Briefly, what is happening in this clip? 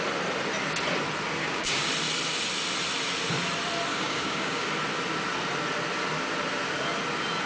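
High-frequency plastic welding machine working through a weld cycle with a steady mechanical running noise.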